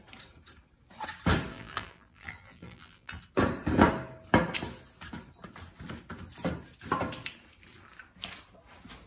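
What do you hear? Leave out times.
Split firewood being stacked by hand into the metal chute of a hand-crank firewood bundler: irregular knocks and clatters of wood on wood and on the chute.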